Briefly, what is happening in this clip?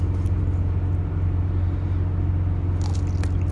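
Sulcata tortoise biting and tearing into a large, fibrous cactus pad, in a few clusters of sharp bites.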